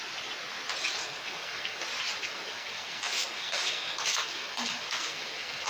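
A perforated steel masher scraping and tapping against a steel bowl as mashed boiled potato is scraped out: a scattering of light clicks and clinks, more of them in the second half, over a steady faint hiss.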